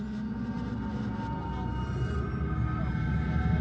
Sound effects > Other
Long Riser Hit PS-002
Effects recorded from the field.